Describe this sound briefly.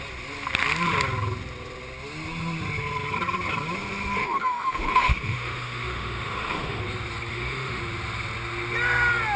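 Yamaha SuperJet stand-up jet ski engine revving up and down again and again as it is ridden through surf, over the rush and splash of water.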